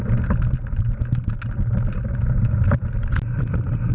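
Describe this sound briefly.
Mountain bike riding over a dirt forest trail, heard through a GoPro Hero3 Black camera riding along with it: a steady low rumble of tyres and wind noise, with many small clicks and rattles from bumps.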